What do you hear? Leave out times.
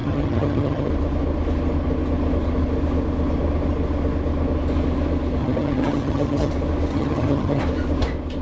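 Setra S415NF city bus heard from inside the passenger cabin.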